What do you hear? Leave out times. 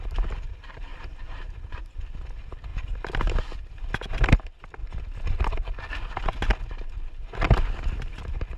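Radon Slide 150 full-suspension mountain bike descending a dirt singletrack, heard from a camera on the bike: tyres rolling over dirt, with the chain and frame rattling and many sharp knocks over bumps, under a steady low rumble of wind on the microphone.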